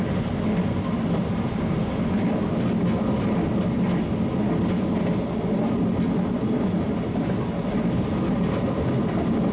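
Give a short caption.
Ganz-Mavag electric multiple unit running at steady speed, heard from inside the train: a constant low rumble of wheels on track.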